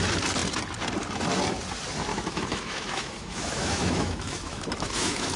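Plastic bags and packaging rustling and crinkling as gloved hands pick through and move items, with louder rustles about one and a half seconds in and near the end.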